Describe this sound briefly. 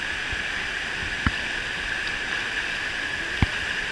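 Shallow river water rushing and gurgling over rocks and small rapids, a steady wash.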